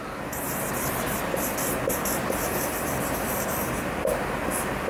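Dry-erase marker writing on a whiteboard: a steady scratchy rub of the tip across the board, with a few brief louder squeaks between strokes.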